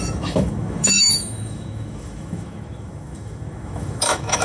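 A steel wrench clinking against metal while the alternator's mounting bolt is loosened to free the fan belt. There are a few light clicks at the start, one loud ringing clink about a second in, and a quick run of clinks near the end.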